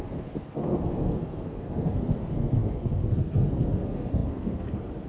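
A loud, low rumbling noise that swells about half a second in and rolls on unevenly.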